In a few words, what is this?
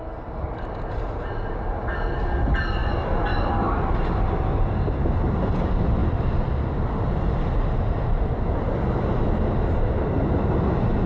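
train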